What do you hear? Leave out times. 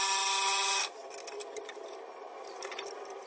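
Scroll saw running with a steady pitched hum while cutting fretwork in a thin wooden workpiece.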